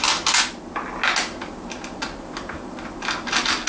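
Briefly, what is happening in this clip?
Runs of quick light clicks and taps from hands working the fittings of a plywood circular-saw crosscut jig with aluminium rails.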